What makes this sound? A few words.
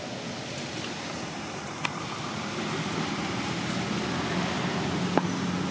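vehicle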